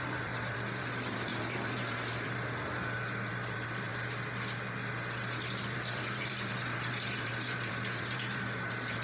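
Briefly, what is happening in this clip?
Water spraying steadily from a handheld shower head onto a dog in a bathtub, with a constant low hum underneath.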